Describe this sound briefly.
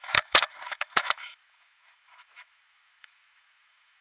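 A brown bear's muzzle and fur scraping, rubbing and knocking against a trail camera, right on top of its microphone. There are scattered small clicks.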